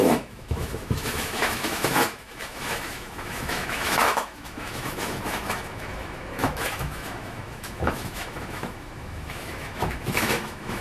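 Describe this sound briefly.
Grey plastic wrapping and packing tape being torn and pulled off a cardboard box.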